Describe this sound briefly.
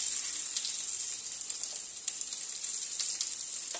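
Stuffed bitter gourds sizzling in hot mustard oil in a metal kadhai, a steady high hiss, with a metal ladle clicking and scraping against the pan a few times as they are turned and lifted out.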